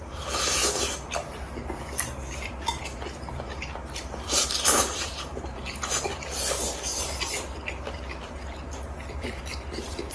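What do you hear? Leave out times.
People eating fresh noodles and chicken with chopsticks.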